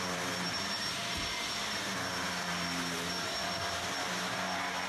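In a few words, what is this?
electric motor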